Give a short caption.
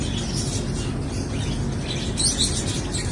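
A flock of lovebirds chattering: high, shrill chirps in quick, irregular clusters, over a steady low background hum.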